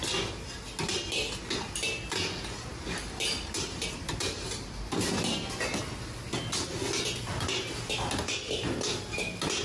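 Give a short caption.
Metal tongs and a ladle clanking against steel karahis and their domed lids, in quick irregular strikes as lids are lifted and the cooking meat is turned.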